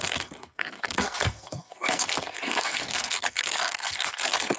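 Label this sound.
plastic wrap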